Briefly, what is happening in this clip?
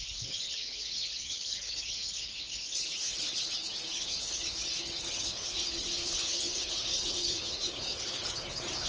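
A large flock of small aviary birds chirping all at once: a dense, continuous chorus of high-pitched chirps with no pauses.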